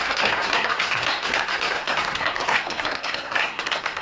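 Audience applauding, many hands clapping at once, slowly dying down near the end.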